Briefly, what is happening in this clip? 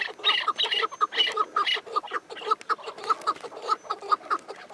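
Chukar partridge calling: a rapid, unbroken run of short repeated notes.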